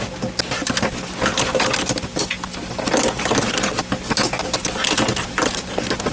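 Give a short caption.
Small metallic clicks and ticks, scattered and irregular, as a threading die in a tailstock die holder is worked by hand onto aluminium round stock, cutting threads.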